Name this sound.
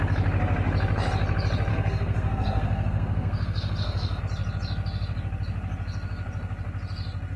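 tractor engine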